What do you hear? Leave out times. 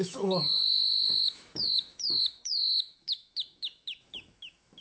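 A high, bird-like whistled call.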